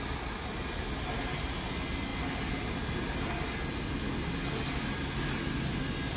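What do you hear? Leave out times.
Steam locomotive 3526, double-heading with 3801, drifting slowly in: a steady hiss and rumble that grows gradually louder as it approaches.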